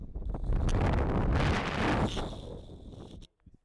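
Wind rushing over an action camera's microphone as a rope jumper swings at speed on the rope; it swells about half a second in, is loudest for a couple of seconds, then dies away near the end as the swing slows.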